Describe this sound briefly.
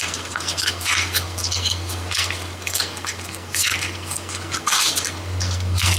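Sheet of thin origami paper crinkling and crackling in short, irregular bursts as fingers crease, squeeze and shape a folded model.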